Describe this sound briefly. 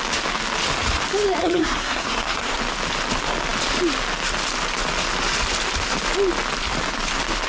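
Steady rain falling on rocks, with scattered sharp taps and a few brief low vocal sounds, each falling slightly in pitch.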